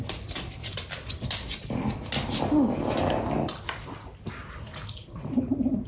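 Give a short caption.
Small Pekingese dog crunching dry kibble from a plastic bowl, a quick run of crunches and clicks.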